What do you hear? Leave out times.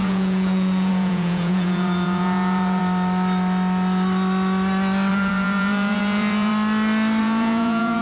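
NP01 Evo prototype race car's engine at high revs under load, heard from the cockpit. Its pitch climbs slowly through each gear.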